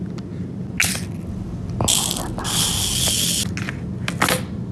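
Small plastic bead jars clicking and knocking in a clear plastic diamond-painting storage case. A sharp click comes about a second in, a rustling hiss lasts about a second and a half from two seconds in, and more clicks follow near the end.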